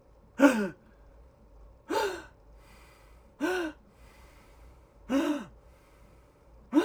Sound effects > Human sounds and actions
Various short gasps.